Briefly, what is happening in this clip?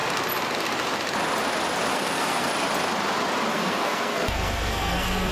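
City street traffic noise.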